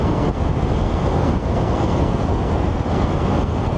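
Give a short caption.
Steady, loud rushing of airflow buffeting the onboard camera's microphone on a Skywalker FPV plane in a dive.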